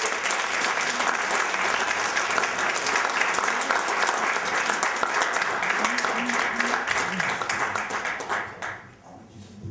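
Audience applauding, a steady dense clapping that dies away near the end.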